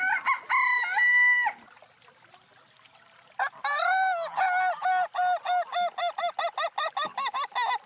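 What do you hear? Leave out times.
Roosters crowing one after another.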